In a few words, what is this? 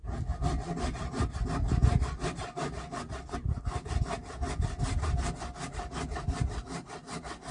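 hand saw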